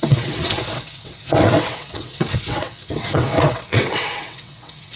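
Wooden spatula stirring parboiled rice frying in oil and butter in a pot, with a soft sizzle. It scrapes and knocks against the pot several times, the sharpest knock about four seconds in.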